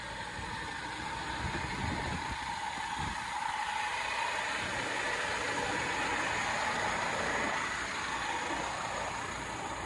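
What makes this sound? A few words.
truck engine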